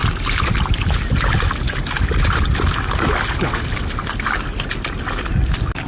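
Shallow water sloshing and splashing in uneven bursts, with wind rumbling on the microphone.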